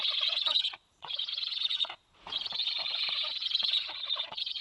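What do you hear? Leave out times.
Black stork nestlings calling close to the microphone.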